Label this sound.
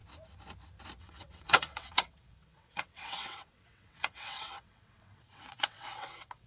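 kitchen knife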